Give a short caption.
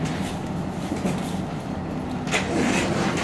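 KiHa 54 diesel railcar running, heard from inside the car: a steady low engine and running hum, with a few sharp clicks from the wheels now and then.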